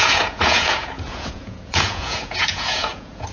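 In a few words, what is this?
plastic lid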